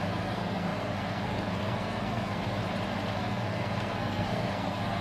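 Steady low hum with an even hiss over it.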